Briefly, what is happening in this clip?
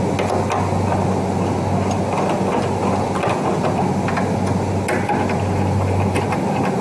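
Light, irregular metal clicks and taps as a stainless-steel mounting bracket and its guide rods are handled and screws are fitted into it, over a steady low hum.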